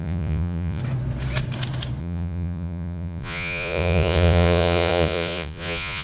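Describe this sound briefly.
Cordless drill boring a hole into a boat's fibreglass hull: the motor whines up in pitch as it spins up and bites, in two loud runs.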